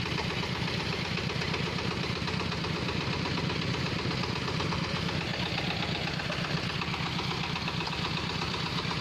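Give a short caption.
Stationary diesel engine running steadily at constant speed with a fast, even chugging, driving a clay-brick extruder as it pushes out a column of clay.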